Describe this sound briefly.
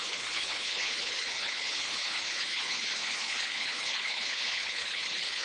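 Sawmill saw running steadily while it cuts a large teak log: a constant high-pitched machine noise with a faint low hum underneath.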